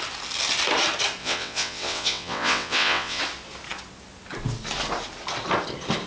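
Paper being cut out with scissors and handled with sellotape: irregular rustling, snipping and crinkling, with a louder short rasp about two and a half seconds in.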